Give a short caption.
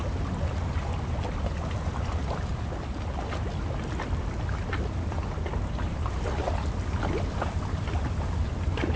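Choppy water lapping and splashing at the shore in many small, irregular splashes, over a steady low wind rumble on the microphone.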